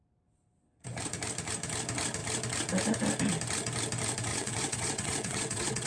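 Small Singer Tiny Tailor electric sewing machine starting up about a second in and running steadily, stitching through fabric with a fast, even rhythm. The machine is sewing properly.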